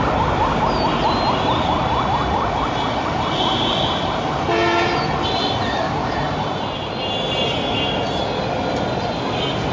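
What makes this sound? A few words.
traffic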